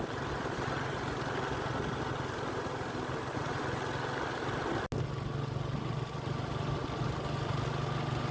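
A vehicle's engine running steadily while driving on a dirt road, with road and wind noise over it. The sound drops out for an instant about five seconds in, then carries on unchanged.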